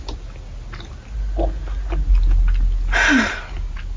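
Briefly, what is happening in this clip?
A person chewing a mouthful of orange segments, with small wet mouth clicks.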